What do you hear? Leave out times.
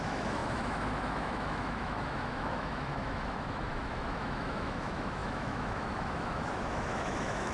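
Street traffic.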